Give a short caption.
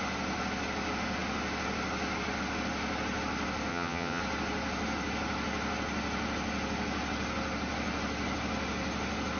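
Large band sawmill running steadily, its blade sawing through a big burl log, a constant machine drone with no break.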